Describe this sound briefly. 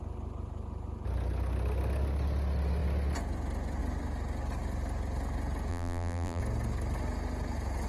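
Massey Ferguson MF 30 loader tractor's engine running steadily as the tractor works its front loader moving logs.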